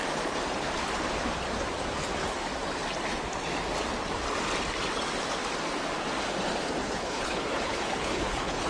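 Small sea waves washing and splashing against shoreline rocks, a steady wash of surf, with wind rumbling on the microphone.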